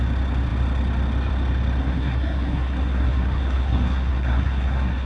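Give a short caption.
Large truck engine idling steadily: a deep, even hum with a thin high whine held above it.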